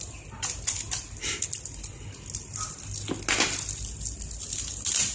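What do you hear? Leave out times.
Clear plastic wrapping crinkling and rustling as a toddler handles it, in irregular bursts.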